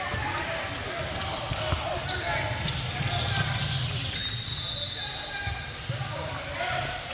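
Indoor basketball game sounds in a large gym: scattered voices of players and spectators, basketball bounces and footfalls on the hardwood court, over a steady low hum.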